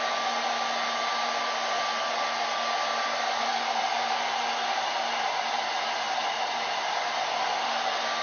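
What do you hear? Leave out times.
Handheld hair dryer running steadily: a constant rush of blown air with a steady whine from its motor running through it.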